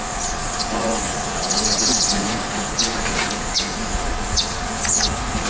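Birds chirping briefly several times, with a short trill about two seconds in, over a steady hum of insects.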